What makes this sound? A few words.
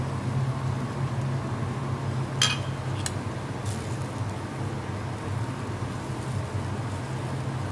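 spoon stirring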